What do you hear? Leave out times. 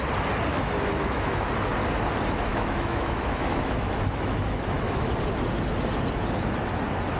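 Steady road traffic noise, an even, unbroken deep wash of sound with no distinct events standing out.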